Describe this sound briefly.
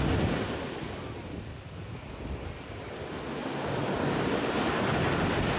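Ocean waves breaking and surging over rocks.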